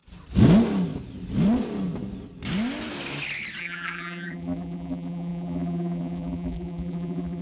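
Car engine revved in three quick blips, then running steadily. A hissy rush comes in over it from about two and a half to four seconds in.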